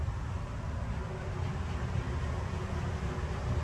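Steady machine noise: a low rumble with an even hiss above it, unchanging throughout.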